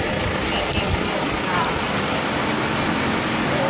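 Insects chirping in a steady, high, finely pulsing chorus, with a faint click about a second in.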